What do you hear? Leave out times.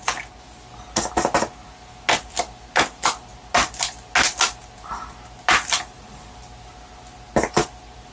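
The rim of a small clear plastic cup tapped repeatedly against the painted board and the paint, stamping rings of paint.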